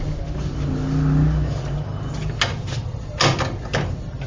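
A low engine hum from a vehicle, swelling briefly about a second in. Then three sharp knocks at a metal-framed glass door, the loudest in the middle, about three and a half seconds in.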